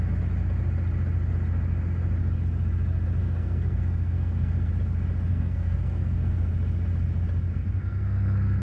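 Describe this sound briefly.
Light aircraft's piston engine and propeller heard from inside the cockpit, running steadily.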